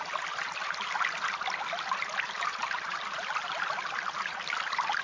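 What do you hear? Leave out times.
Steady sound of running water trickling, like a small stream, unchanged throughout.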